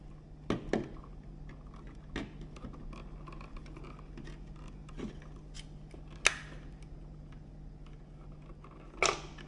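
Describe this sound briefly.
Small clicks, scratches and rubbing as electrical wires and a three-way wall switch are handled and pushed into a wall electrical box, with several sharper clicks spread through.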